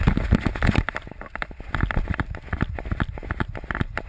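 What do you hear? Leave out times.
Rapid thumps and rustling from a GoPro camera strapped to a running dog's back, the mount knocking with each bounding stride and fur brushing the housing.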